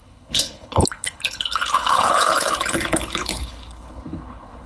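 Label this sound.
water tap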